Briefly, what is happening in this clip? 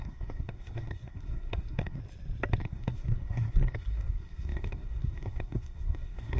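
Mountain bike ridden fast over a dirt forest singletrack: a steady low rumble of wind and trail vibration on the camera, broken by frequent knocks and rattles as the bike goes over bumps.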